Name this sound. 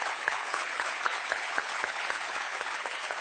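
applause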